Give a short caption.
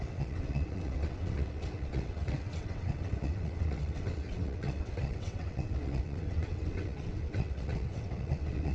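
Passenger coaches of an Indian Railways express rolling past at speed: a steady rumble with the rapid clatter of wheels over rail joints.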